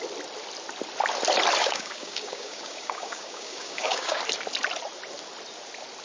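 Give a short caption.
Slow wading steps in tall rubber hip waders through shallow stream water.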